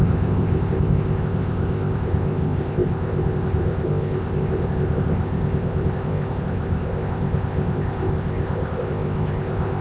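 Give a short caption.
Kone S MiniSpace traction lift car riding up through the shaft: a steady low hum and rumble in the cab with a faint steady tone.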